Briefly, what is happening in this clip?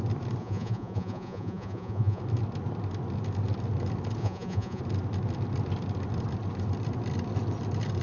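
Steady low rumble of a car's engine and tyres heard from inside the cabin while it drives along a paved road.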